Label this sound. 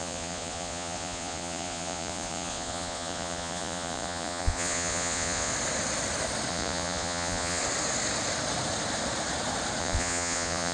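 waterfall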